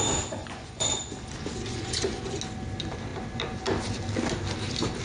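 Metal hand tools clinking against the preload adjuster's metal pump housing during disassembly: two sharp, ringing clinks about a quarter second and a second in, then a few lighter ticks.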